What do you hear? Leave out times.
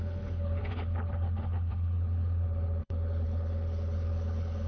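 Hydraulic excavator's diesel engine running steadily, a deep even hum with a steady higher whine over it.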